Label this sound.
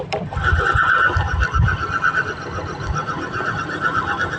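swamp wildlife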